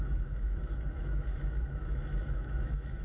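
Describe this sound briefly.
Wind and road noise on a bicycle's handlebar-mounted camera while riding: a loud, steady low rumble.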